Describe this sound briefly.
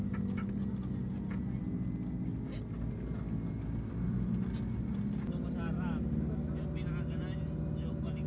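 A vehicle's engine running steadily with road noise, heard from inside the moving vehicle.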